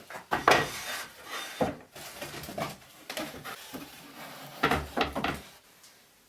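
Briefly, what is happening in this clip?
Scattered knocks and handling noises of wood and tools on a workbench.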